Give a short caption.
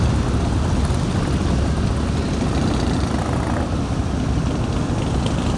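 A long column of large touring motorcycles riding past in a steady stream, their engines running continuously.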